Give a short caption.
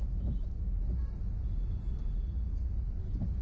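Steady low rumble of a car driving through city traffic, heard from inside the cabin, with vehicle horns honking now and then.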